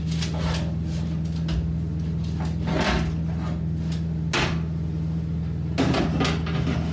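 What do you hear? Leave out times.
Oven being loaded.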